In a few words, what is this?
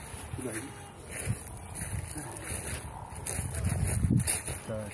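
footsteps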